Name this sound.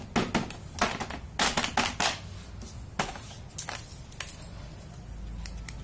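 blister pack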